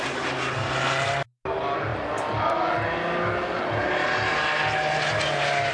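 Endurance race cars' engines running at high revs as they pass, their pitch sliding down. The sound cuts out briefly about a second in, then another car's engine is heard.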